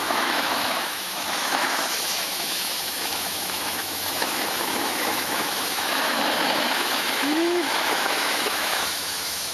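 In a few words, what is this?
snowboard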